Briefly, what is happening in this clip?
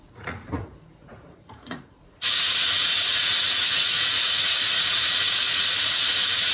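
Pressure cooker lid clicking and clattering as it is fitted onto the pot and its locking knob is turned.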